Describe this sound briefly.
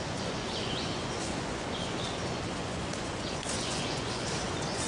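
Woodland ambience: a steady outdoor background with faint, scattered bird chirps, and the light rustle and crackle of footsteps through dry leaf litter.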